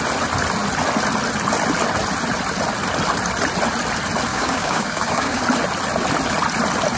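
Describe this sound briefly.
Small shallow stream spilling over a low step into a pebbly pool, making a steady rush of running water.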